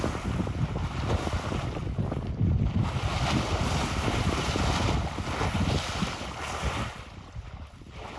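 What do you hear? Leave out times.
African bush elephant splashing and throwing water in the shallows, in repeated surges of splashing. Wind rumbles on the microphone underneath.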